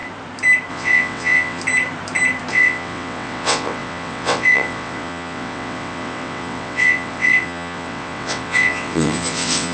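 Microwave oven's control panel beeping as its buttons are pressed: a run of seven short beeps at about two or three a second, then two more and a single one, with a few sharp clicks in between. Near the end a low thump as the oven starts.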